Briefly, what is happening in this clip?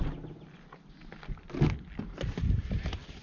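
Doors and bags being handled, getting into a GMC SUV: rustling and knocks.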